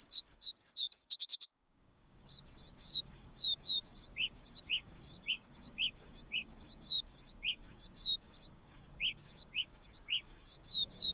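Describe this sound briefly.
Lark calling.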